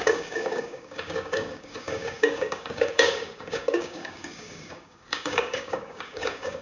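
An all-steel Swedish Army can opener cutting easily around the rim of a tin can: a quick, irregular run of metallic clicks and scrapes, with a short pause about five seconds in.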